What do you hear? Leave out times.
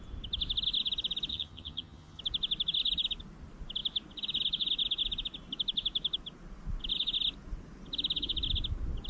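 A small bird singing: short buzzy trills repeated one after another with brief gaps, over a faint low rumble.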